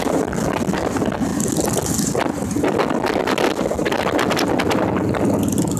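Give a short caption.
Motorcycle cruising at highway speed: a steady engine hum under loud, constant wind and road rush on the rider's microphone.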